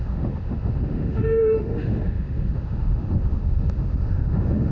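Wind buffeting the microphone of a camera mounted on a moving bicycle, over a steady low road rumble. About one and a half seconds in, a short, loud pitched beep sounds once.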